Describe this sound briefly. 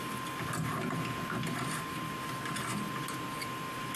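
Irregular small metallic clicks and taps as a CO2 laser head is unscrewed from its bracket with a hex key and lifted off by hand. A faint steady tone runs underneath.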